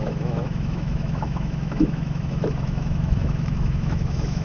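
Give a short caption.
A boat motor runs steadily with a low, even hum. A few faint short sounds come over it.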